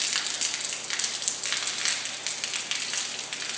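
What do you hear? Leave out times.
A steady stream of water falling from a small hole drilled into a hollow concrete beam and splashing onto the concrete floor: a constant spattering hiss. The water is leak water that had collected inside the beam's hollow core and is draining out without slowing.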